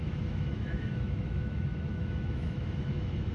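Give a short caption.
Steady cabin roar inside a Boeing 737-800 descending on approach, from its CFM56-7B turbofan engines and the rush of air past the fuselage. A deep rumble carries a couple of faint, steady whining tones on top.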